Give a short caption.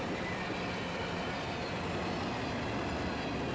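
Nathan Airchime P5 five-chime horn on a Norfolk Southern SD40-2 sounding as the locomotive approaches.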